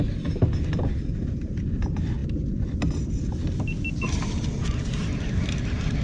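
Low rumble of wind buffeting the microphone, with scattered clicks and knocks of gear being handled on a plastic kayak deck. Three short high beeps sound about three and a half seconds in.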